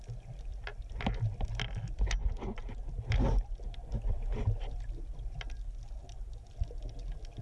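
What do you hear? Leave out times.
Shallow seawater heard with the microphone underwater: a steady low rumble of moving water with scattered clicks and crackles.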